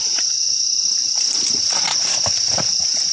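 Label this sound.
insects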